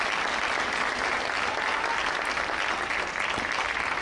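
Spectators clapping, a steady round of applause between points of a table tennis match.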